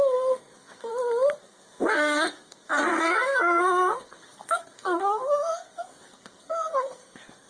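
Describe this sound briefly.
A dachshund and a toy fox terrier squealing and whining as they play-wrestle.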